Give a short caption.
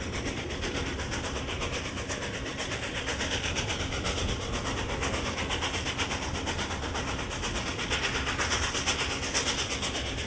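Southern Pacific 4449, a 4-8-4 steam locomotive, working under way, heard from alongside the engine: exhaust from the stack with the running noise of the train on the rails.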